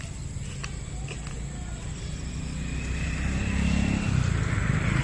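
A motor vehicle engine running, growing steadily louder as it comes closer.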